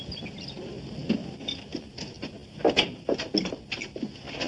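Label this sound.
footsteps and dishes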